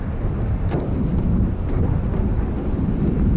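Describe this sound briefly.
Wind buffeting the camera microphone: a steady low rumble with a few faint ticks.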